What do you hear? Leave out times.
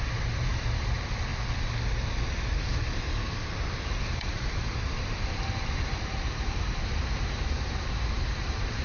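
Steady low outdoor rumble with no distinct source.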